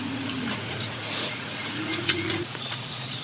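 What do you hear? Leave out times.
An animal calling.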